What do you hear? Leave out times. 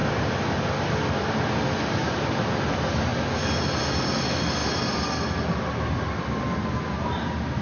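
Tatra T3 tram heard from inside while running: a steady low hum and rolling rail noise.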